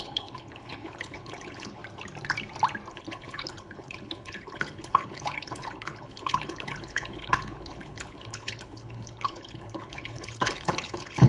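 A silicone whisk beating a thin liquid mix of milk, egg and yogurt in a bowl: many short, irregular wet splashes and clicks.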